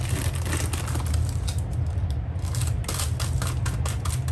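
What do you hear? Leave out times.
Plastic bags and a paper sheet being handled, rustling and crinkling irregularly throughout, over a faint steady low hum.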